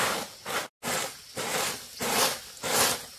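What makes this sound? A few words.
scraping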